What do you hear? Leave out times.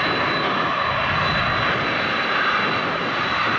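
Boeing 767-300ER's General Electric CF6 turbofans running with a steady roar and a high fan whine as the airliner lines up and moves along the runway.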